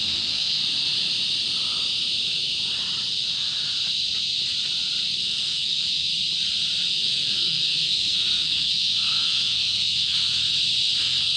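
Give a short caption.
Cicadas droning in a steady, unbroken high-pitched chorus.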